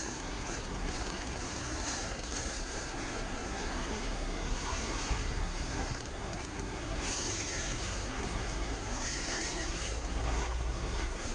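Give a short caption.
Steady rushing noise of wind buffeting an action-camera microphone beside a river in spate, with low rumbling gusts and faint high-pitched sounds coming and going.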